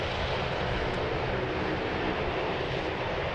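Twin turboprop engines of a Bombardier Dash 8 Q400 running as it taxis, a loud steady drone.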